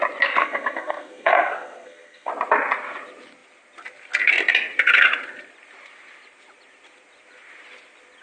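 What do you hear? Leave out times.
Grey francolin calling.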